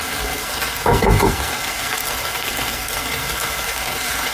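Pan of mushrooms sizzling steadily on the stove, with a quick run of three or four knocks a little over half a second in.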